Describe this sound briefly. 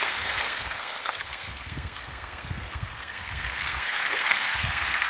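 Small sea waves lapping at the shore.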